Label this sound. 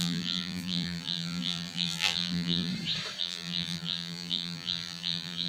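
animal call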